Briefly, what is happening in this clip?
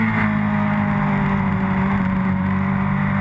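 Motorcycle engine heard from onboard the bike at track speed, its revs rising and falling slowly through the corners.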